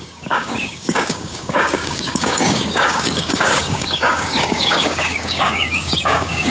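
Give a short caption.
Irregular footfalls of a horse and a person on soft arena sand, with small birds chirping in the background.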